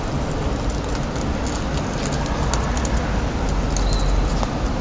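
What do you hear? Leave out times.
Glossy plastic gift ribbon rustling and crinkling with faint scattered ticks as it is twisted and crossed between the fingers, over a low steady background hum.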